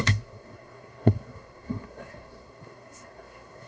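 Handling noise as a person moves right against the recording device: a few sharp clicks and knocks at the start and one more about one and a half seconds in, then only faint ticks over a low steady hum.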